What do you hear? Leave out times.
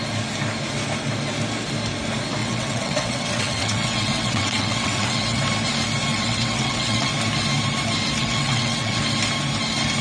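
Coal dust pellet press running steadily: a constant machine drone with several steady tones, broken by a few sharp clicks.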